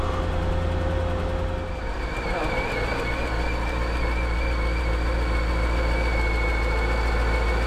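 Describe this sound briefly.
Fuel dispenser running.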